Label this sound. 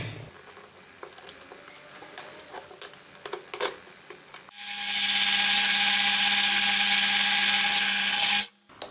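small machine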